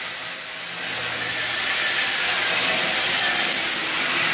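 Paint spray gun hissing steadily as it sprays a coat of gray paint, growing louder about a second in, with a low hum underneath.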